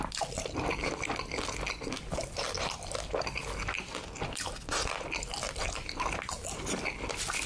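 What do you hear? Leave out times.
Close-miked eating of spicy marinated raw crab with rice.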